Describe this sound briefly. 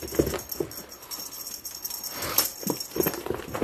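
A cat's wand toy jingling and rattling in irregular shakes, with soft thumps and scuffs as the cat pounces on carpet.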